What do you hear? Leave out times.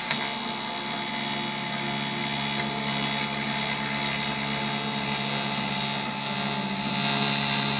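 AC TIG welding arc on aluminium from a Fronius MagicWave 2200.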